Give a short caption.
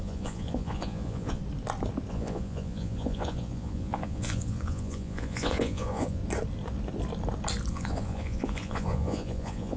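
Close-miked chewing of curry and rice eaten by hand, full of short wet mouth clicks, with fingers working the rice and curry on the plate; a low steady hum sits underneath.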